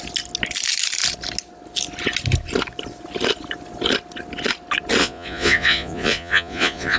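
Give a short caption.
Close-miked crunchy chewing of a roasted turkey sandwich layered with potato chips: a dense run of sharp crackles and crunches.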